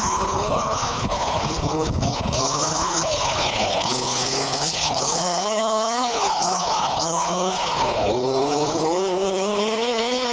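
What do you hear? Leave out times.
Small two-stroke engines of gas-powered 1/5-scale RC cars, revving up and down over and over as they are driven; at times more than one engine is heard at once.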